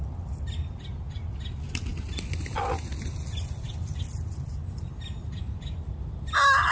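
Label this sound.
rooster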